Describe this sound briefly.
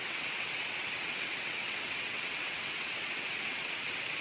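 Water pouring over a low concrete weir into a churning pool.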